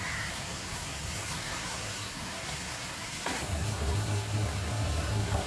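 Thick jamun jam sizzling and bubbling in a nonstick frying pan, a crackling hiss as it reduces. A low rumble grows louder about three and a half seconds in.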